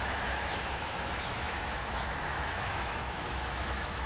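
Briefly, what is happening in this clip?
Road traffic: vehicles passing on a two-lane road.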